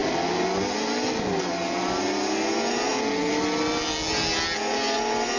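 A classic 350cc racing motorcycle's engine pulling hard under the rider. Its pitch climbs and falls back several times as it revs through the gears. Heavy wind hiss and crackle from the onboard microphone run underneath.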